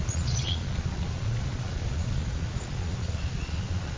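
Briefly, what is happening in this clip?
Steady low outdoor rumble with a few short, high bird chirps.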